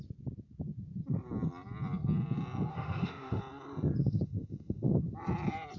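Dromedary camels mating, calling: a long, wavering groan starts about one and a half seconds in, a shorter call comes near the end, and low grunting runs between the calls.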